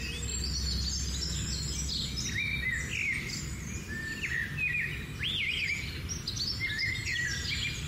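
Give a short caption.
Spring morning birdsong.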